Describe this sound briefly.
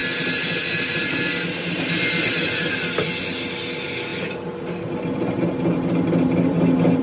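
Metal lathe with a four-jaw chuck running, its tool turning a steel part.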